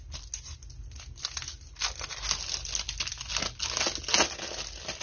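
Clear plastic wrap on a spiral notebook crinkling and tearing as fingers pick it open: a run of irregular crackles and small rips.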